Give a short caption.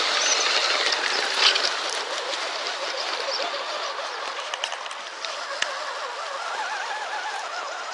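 1/10-scale electric RC crawler truck climbing a steep dirt slope.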